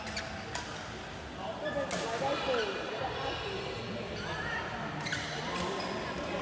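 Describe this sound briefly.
Badminton rally.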